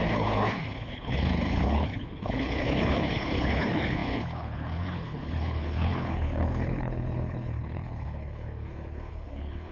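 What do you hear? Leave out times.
Yamaha Raptor sport quad's engine revving up and down as it is ridden through sand, its pitch rising and falling with the throttle.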